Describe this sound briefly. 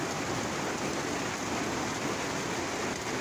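Heavy rain falling steadily on trees and corrugated metal roofs, an unbroken even wash of noise.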